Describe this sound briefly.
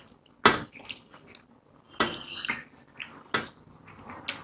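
Eating by hand: fingers mixing biryani rice on a steel plate, along with chewing and lip-smacking, heard as irregular clicks and smacks.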